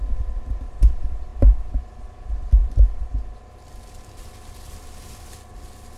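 A black plastic carrier bag holding raw mutton being opened and handled, with several dull knocks in the first half and a soft crinkling rustle later on.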